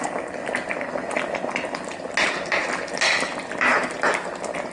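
Wooden spatula stirring thick coconut red curry in a wok, the curry still bubbling and popping from its own heat just after the burner is turned off. Several louder swishes of the spatula through the curry come in the second half.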